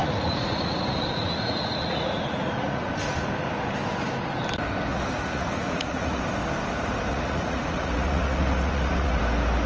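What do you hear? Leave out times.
Electric trains at a station.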